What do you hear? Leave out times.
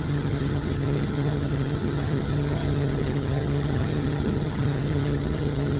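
Bombardier Dash 8 Q400's Pratt & Whitney PW150A turboprop engine and propeller running steadily on the ground, heard from inside the passenger cabin as an even drone with a low hum and a few steady tones.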